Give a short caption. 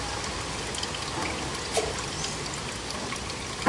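Washing machine drain water pouring steadily from the drain hose into a laundry sink.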